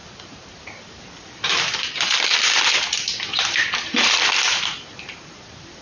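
Disposable plastic piping bag crinkling and crackling as it is squeezed and crumpled in the hands, for about three seconds starting about one and a half seconds in, in two bursts.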